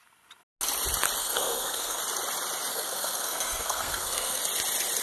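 Waterfall pouring down a rock cliff: a steady rush of water that cuts in suddenly about a second in, after a near-silent start. A few low bumps sound on the microphone.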